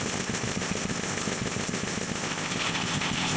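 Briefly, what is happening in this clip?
Old Kubota AHD stationary engine (a Japanese hatsudoki rated 2.5–3 hp) running steadily, with a fast, even beat of firing strokes.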